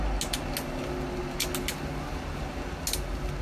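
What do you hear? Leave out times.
Sharp plastic clicks in small groups as the Samsung Galaxy Note 3's snap-on back cover is handled and pressed onto the phone. A steady low rumble runs underneath.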